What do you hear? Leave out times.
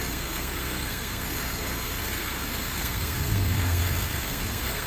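Creality Falcon 2 22 W diode laser engraver cutting plywood: a steady hiss of its air assist blowing at the cut, with the machine's running hum underneath.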